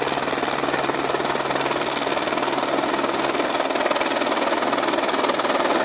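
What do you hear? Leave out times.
Firefighting helicopter hovering close overhead with a water bucket slung beneath, its rotor blades chopping fast and steadily, growing a little louder as it comes lower.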